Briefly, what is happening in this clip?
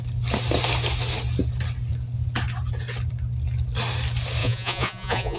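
Plastic shopping bag rustling and crinkling in irregular bursts as items are pulled out of it, over a low steady hum.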